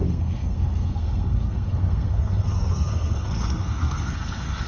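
Water from a garden hose spray nozzle, set to jet and only lightly squeezed, running in a thin stream into a glass jar to top it up. The hiss of the stream dies away about half a second in and starts again strongly about two and a half seconds in.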